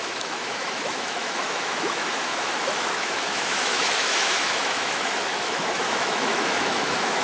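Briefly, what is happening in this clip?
Ocean surf breaking and washing over a rocky shore.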